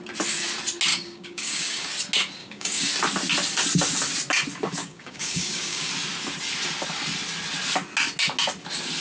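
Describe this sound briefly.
Metal drywall taping knife scraping joint compound, smoothing the mud along the edge of a corner bead and working it off a mud pan: many short, irregular scrapes and clicks.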